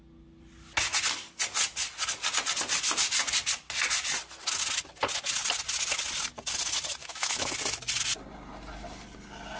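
P320 silicon carbide sandpaper rubbed by hand over a small piece of wood in quick back-and-forth strokes, starting about half a second in and stopping near the end.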